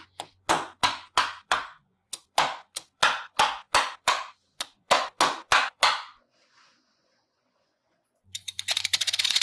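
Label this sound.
magnetic balls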